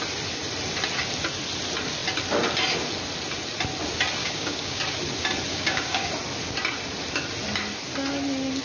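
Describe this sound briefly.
Carrots, potatoes and onion sizzling in hot oil in a stainless steel pot, with frequent short scrapes and clicks of a spatula stirring them against the pot.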